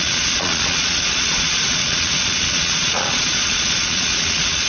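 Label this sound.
hiss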